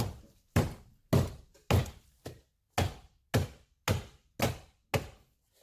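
Hand knocking up under the door pull of a Mercury Marauder's plastic interior door panel, about ten sharp thumps roughly two a second, to pop the panel off its retaining clips.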